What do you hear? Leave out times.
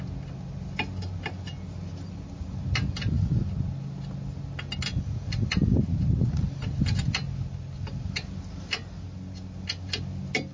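Hand wrench clicking and clinking on metal as a nut on the lower control arm is turned off, in many sharp, irregular ticks, over a steady low hum.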